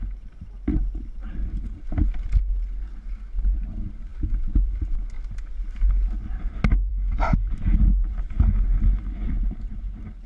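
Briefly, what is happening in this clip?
Muffled low rumble on a helmet-mounted camera, with scattered knocks and scrapes from a fallen enduro dirt bike being wrestled on a steep bank.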